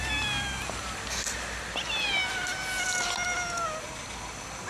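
A black-and-white stray cat meowing: a short meow at the start, a long meow falling in pitch from about two seconds in, and another meow beginning near the end. Two sharp clicks fall between the meows.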